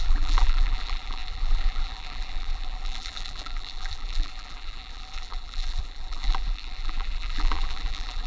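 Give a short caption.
Wind buffeting a chest-mounted action camera's microphone as a mountain bike runs fast down a dirt trail, a rumble rising and falling with the speed, with the tyres' noise on the ground and a few sharp clicks and rattles from the bike.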